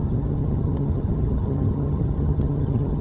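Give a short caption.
Steady low engine and road rumble heard inside the cabin of a Mini Countryman SD diesel on the move.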